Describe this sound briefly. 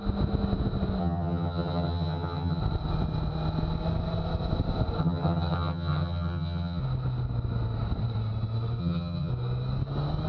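Sport motorcycle engine heard from a camera mounted on the bike at speed on a race track.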